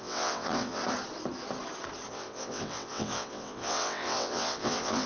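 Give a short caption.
Whiteboard duster wiping marker writing off a whiteboard in repeated rubbing strokes.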